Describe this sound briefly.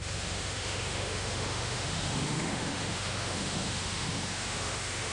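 Self-serve car wash.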